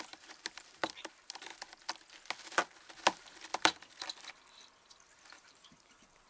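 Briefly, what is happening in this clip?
A cat's paws and claws scrabbling and tapping on a carpeted cat tower at close range. A few stray clicks come early.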